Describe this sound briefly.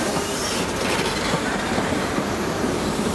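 Diesel passenger trains running through a station, a steady engine drone over wheel-on-rail noise.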